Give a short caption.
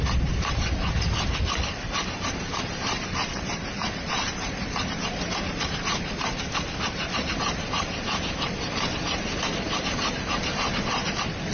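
A knife blade shaving thin curls off a small dry stick: many short, irregular scraping strokes.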